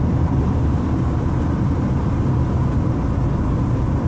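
Steady low road and engine noise of a car driving along, heard from inside the car.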